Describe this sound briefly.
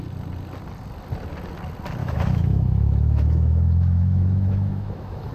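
Wind buffeting the microphone of a helmet-mounted action camera on a moving bicycle: a low rumble that swells and eases.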